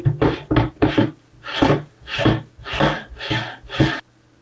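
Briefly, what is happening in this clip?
Metal adaptive optics unit being screwed by hand onto a camera filter wheel.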